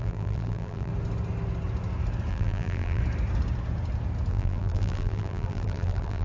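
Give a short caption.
Road and engine noise inside a vehicle's cabin cruising on a paved highway: a steady low rumble, with a faint whine that comes and goes.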